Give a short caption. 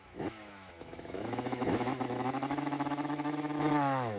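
Small motor scooter engine revved in three quick throttle blips, each falling back.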